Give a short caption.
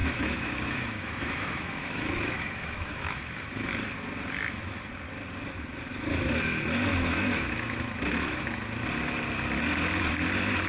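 Racing ATV engine running off-road, revving up and down as the throttle comes on and off.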